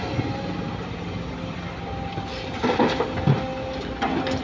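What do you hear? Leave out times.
Sumitomo hydraulic excavator working: its diesel engine and hydraulics running steadily with a constant whine as it digs soil and swings a loaded bucket over a dump truck.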